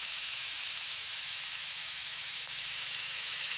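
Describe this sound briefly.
Freshwater eel pieces frying in oil with spice paste in a nonstick pan: a steady sizzle. A metal ladle scrapes and taps against the pan while stirring.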